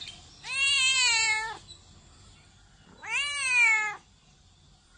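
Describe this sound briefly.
Domestic cat meowing very loudly, over and over.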